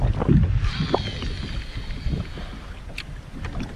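Wind buffeting the microphone and choppy water slapping against a kayak hull, an uneven low rumble with scattered knocks. A faint high whine sounds briefly about a second in.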